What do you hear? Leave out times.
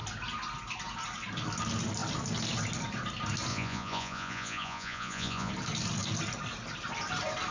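Warm water poured from a plastic basin over a wet kitten, splashing and trickling unevenly into the bath below: the final rinse that washes the shampoo lather out of her coat.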